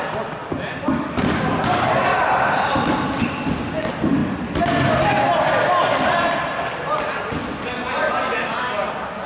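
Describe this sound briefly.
Indistinct chatter of players echoing in a large gymnasium, with rubber dodgeballs bouncing and smacking on the hardwood court; a few sharp ball impacts stand out.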